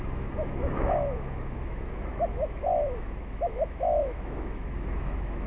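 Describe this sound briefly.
Spotted dove cooing in phrases of short notes, each ending in a longer falling coo. There are three phrases.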